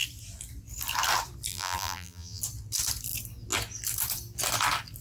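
Young macaques biting and chewing crisp wafer snacks: a run of irregular dry crunches, several a second at times.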